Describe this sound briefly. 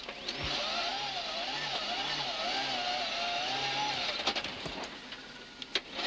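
Mitsubishi Lancer Evolution rally car's turbocharged four-cylinder engine heard from inside the cabin at speed on a gravel stage.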